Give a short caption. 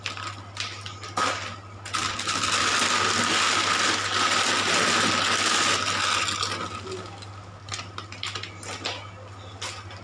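Clear plastic bag liner rustling and crinkling in irregular stretches as it is pulled and handled.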